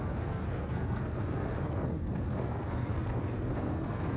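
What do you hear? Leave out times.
Yamaha X-MAX 250 scooter's single-cylinder engine drone and wind rush while cruising at a steady speed: a loud, unbroken, low-heavy rush with no change in pitch.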